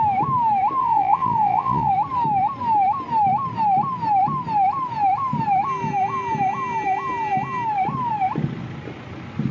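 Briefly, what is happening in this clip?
Police vehicle sirens.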